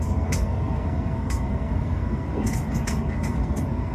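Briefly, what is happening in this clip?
Cabin noise inside a Hitachi Class 802 bi-mode train coach running at speed: a steady low rumble with a few steady whining tones. Frequent sharp clicking rattles come from the brand-new coach, a sign of poor build quality.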